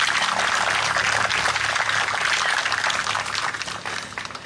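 Crowd clapping, starting at once and thinning out near the end.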